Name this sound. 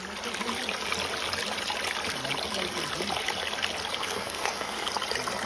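stream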